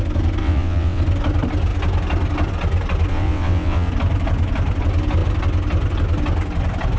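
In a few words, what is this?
tractor engine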